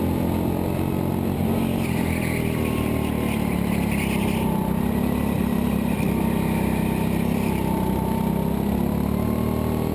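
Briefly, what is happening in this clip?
Racing go-kart's motor running at speed, heard from onboard the kart, its pitch rising and falling as it goes through the corners.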